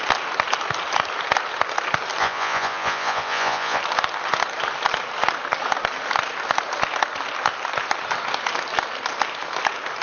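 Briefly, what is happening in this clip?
Sustained applause from a hall crowd, many hands clapping steadily, in answer to a near-unanimous vote result.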